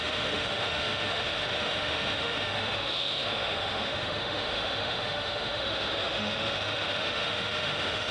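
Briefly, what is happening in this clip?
Radio-controlled scale models of a Zettelmeier ZL 4001 wheel loader and a MAN tipper truck running, with a steady mechanical whine and engine-like drone.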